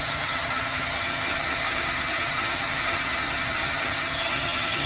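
Electric orbital sander running steadily, mounted by its pad on a bucket of cleaning solution so its vibration shakes the bucket and the parts inside: a constant motor hum with a high whine.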